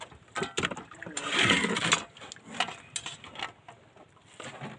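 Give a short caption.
Eating by hand from a plate: scattered small clicks and crackles as fingers pick apart shrimp and fish.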